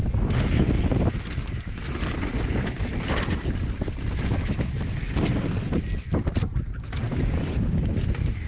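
Wind rumbling on a GoPro action camera's microphone as a mountain bike rolls fast down dirt singletrack, with tyre noise on the dirt and frequent knocks and rattles from the bike over bumps.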